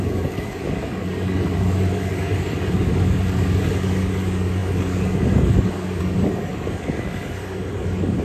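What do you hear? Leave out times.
Kubota DC70 rice combine harvester's diesel engine running steadily as the machine moves across the field, a low hum that rises and falls slightly.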